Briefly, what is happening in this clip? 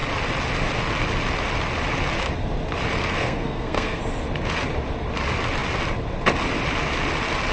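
Steady noise of a bus driving fast on a wet highway in heavy rain: engine, tyres hissing through water and rain on the bodywork.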